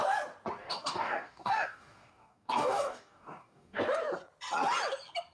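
A man coughing hard, a series of about seven loud coughs roughly a second apart.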